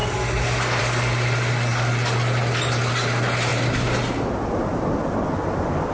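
Edited film soundtrack: a low, steady hum under rushing whooshes, then about four seconds in the hum and the high end cut away, leaving a deep rumble.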